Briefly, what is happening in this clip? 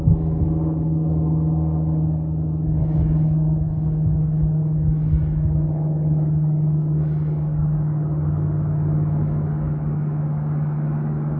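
Aircraft flying over: a steady low drone.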